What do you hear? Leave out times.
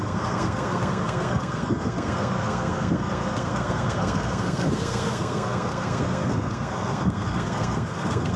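TVS King Deluxe three-wheeler's single-cylinder four-stroke engine running under way, with road and rattle noise inside the cab. A faint whine rises slowly in pitch as the vehicle speeds up gradually.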